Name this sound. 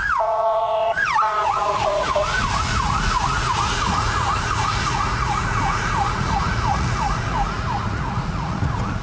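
siren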